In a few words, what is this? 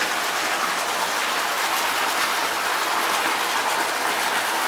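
running water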